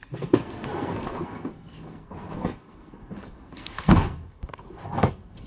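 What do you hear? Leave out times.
Things being handled while boxes are unpacked: a string of knocks and thunks with a stretch of rustling.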